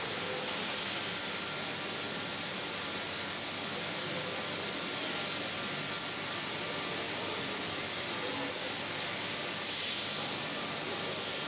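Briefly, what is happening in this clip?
Factory machinery on a stainless-steel keg line running.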